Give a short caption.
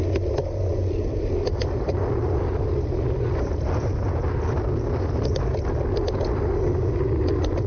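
Wind rushing over the microphone of a handlebar-mounted action camera on a moving road bike, over a steady low rumble of tyres on asphalt.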